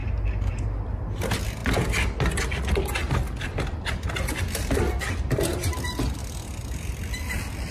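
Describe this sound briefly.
Yeti mountain bike being hopped and balanced in trials riding.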